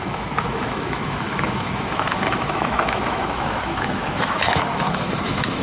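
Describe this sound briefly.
HO-scale model train, an EF81 electric locomotive with Suhafu 42 coaches, running on KATO Unitrack.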